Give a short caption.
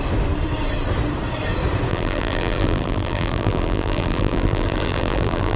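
Double-stack intermodal freight cars rolling past at steady speed: a continuous rumble of steel wheels on rail, with the clickety-clack of wheels over the rail joints.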